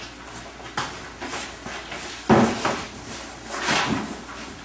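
A loud knock or thump about halfway through, with softer knocks before and after it.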